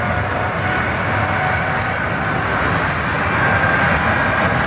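Twin-engine jet airliner at takeoff thrust on its takeoff roll: a steady rushing engine noise with a faint whine that rises slightly and grows a little louder toward the end.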